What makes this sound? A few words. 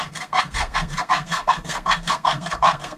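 scratch stylus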